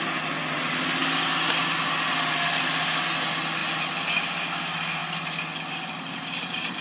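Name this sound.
tractor engine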